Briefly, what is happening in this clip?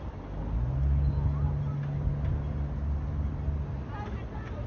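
City street traffic with wind rumbling on the microphone.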